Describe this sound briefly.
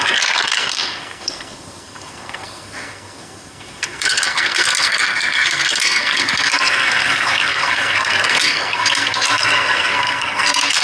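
Small balls rolling and clattering along the tracks of a sliding ball-drop toy, a dense stream of clicks and rattles.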